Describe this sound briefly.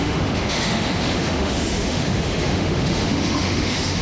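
Freight cars of a mixed manifest train (tank cars, covered hoppers, gondolas) rolling past: a steady rumble of steel wheels on rail, clacking over the rail joints, and a few brief high wheel squeals.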